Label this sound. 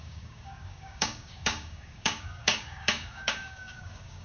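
clicks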